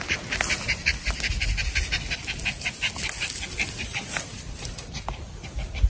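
A dog panting quickly and faintly, about five breaths a second, easing off about four seconds in.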